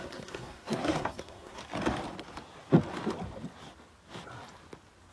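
Kayak paddle dipping and splashing in shallow water, roughly one stroke a second, with a sharp knock about three seconds in; it falls quieter over the last two seconds.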